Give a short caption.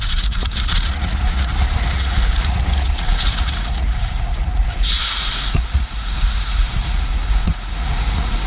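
Loud, steady wind rushing over the camera microphone in skydiving freefall.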